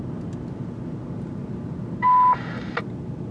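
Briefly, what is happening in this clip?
Police radio scanner between transmissions: a low steady hiss.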